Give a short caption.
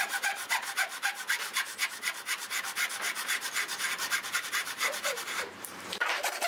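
A hand tool scraping across wood in rapid, repeated strokes, with a few short breaks between runs of strokes.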